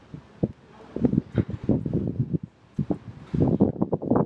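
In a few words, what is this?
wind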